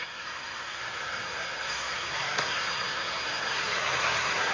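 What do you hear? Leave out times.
Land Rover Discovery's 2.7 TDV6 diesel engine pulling up a snowy slope with snow chains on its rear tyres, the engine and the chained tyres in the snow growing steadily louder as it approaches and passes close by.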